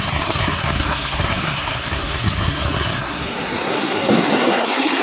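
Water rushing and churning out of a weir's outlet gates into the river below, a steady rush of noise. Wind buffets the microphone with a low rumble that drops away about four seconds in.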